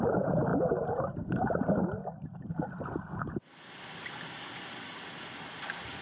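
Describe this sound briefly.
Steady rush of flowing stream water.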